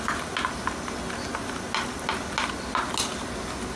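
Metal spoon clinking against a small clear container while stirring cornstarch into water to dissolve it, a string of light irregular clicks, two or three a second.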